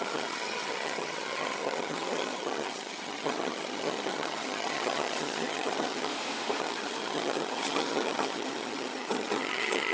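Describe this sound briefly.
Odakyu 50000-series VSE electric express train passing a station platform without stopping, its wheels clacking in quick succession over rail joints as it draws alongside and grows louder.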